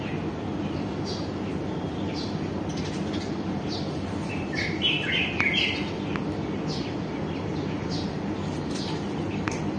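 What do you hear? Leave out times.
Small birds chirping in short, repeated high notes.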